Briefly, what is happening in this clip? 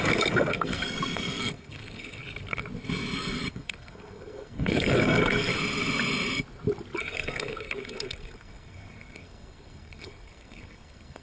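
Scuba diver's regulator underwater.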